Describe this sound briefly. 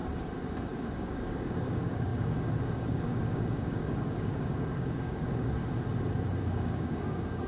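Hankyu Bus No. 383, a non-step diesel city bus, running, heard on board.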